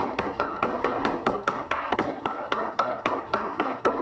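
A mallet tapping cedar boards to seat the glued joints of a stool in their dados, with quick, even knocks about four a second.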